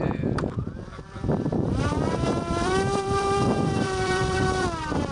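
Electric motor and propeller of an RQ-11 Raven hand-launched drone being run up before launch: a buzzing whine that climbs in pitch about one and a half seconds in, steps up again and holds, then winds down near the end.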